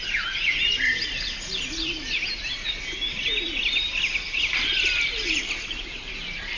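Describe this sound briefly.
Several songbirds singing and chirping over one another in a busy, continuous chorus.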